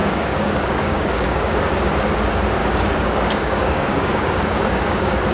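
Steady rushing background noise with a low hum, over which come a few faint, soft clicks from fingers squeezing and mixing rice and curry on a plate and from chewing.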